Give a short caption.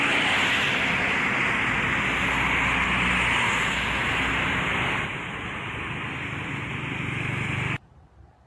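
Motorcycles and cars driving on a flooded, wet road: engines running over a steady hiss of tyres and water, in several clips joined by abrupt cuts.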